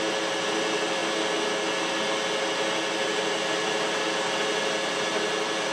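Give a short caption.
Metal lathe running steadily under power while single-point threading a C-clamp screw blank at 8 threads per inch: a constant machine hum and whine with several steady tones.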